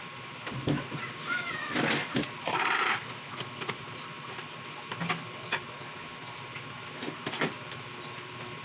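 Malunggay patties frying in oil in a non-stick pan: scattered oil pops and crackles, with a short dense burst of spattering about three seconds in.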